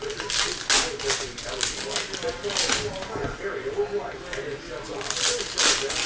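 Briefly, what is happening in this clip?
Foil trading-card packs crinkling and being torn open by hand, with cards handled between them.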